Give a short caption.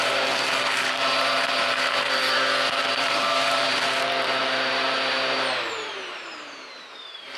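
Vacuum cleaner motor running with a dusting-brush attachment, sucking up dust and grit from a rug.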